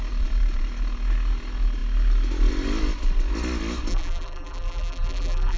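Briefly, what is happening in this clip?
Dirt bike engine revving up and falling back over and over as it is ridden hard along a tight trail. Sharp clattering knocks from the bike over rough ground come through over a heavy low rumble.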